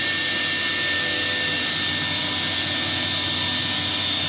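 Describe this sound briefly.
4-axis CNC router's high-speed spindle running with a steady high whine while its bit cuts into a curved wooden panel.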